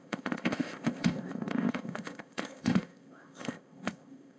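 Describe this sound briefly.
A quick, irregular run of sharp clicks and knocks from objects being handled.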